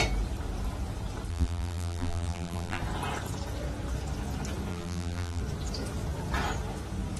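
Breadcrumb-coated vegetable nuggets deep-frying in oil: a soft, steady sizzle with a few brief crackles, one about two and a half seconds in and another near the end.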